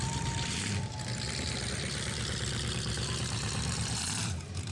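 Demolition derby car engine running loud as the car drives across the muddy arena, a steady low rumble that is briefly broken about a second in and again near the end.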